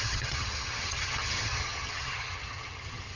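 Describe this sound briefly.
Rushing floodwater of a big-volume whitewater rapid heard from a kayak, with paddle strokes splashing. Dull bumps on the microphone and a few sharp ticks of water striking the camera come through the steady rush.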